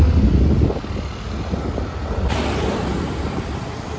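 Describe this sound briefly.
Motor scooter engine running while riding, with road noise and wind on the microphone.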